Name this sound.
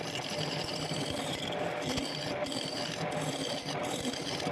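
wood lathe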